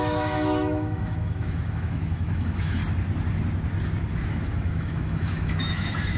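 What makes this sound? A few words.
freight train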